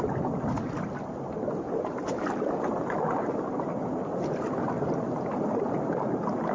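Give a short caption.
Water churning and gurgling, muffled as if heard from underwater, with a few small clicks: an osprey thrashing at the surface with a heavy dead cichlid in its talons.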